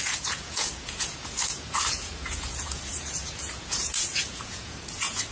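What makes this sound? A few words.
slime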